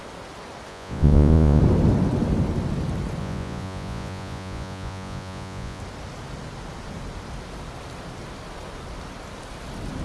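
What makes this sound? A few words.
thunderstorm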